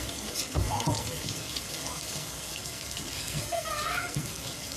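Batter-coated squid pieces deep-frying in hot oil with curry leaves: a steady sizzle full of small crackles.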